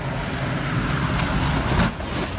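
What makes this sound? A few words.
propeller airplane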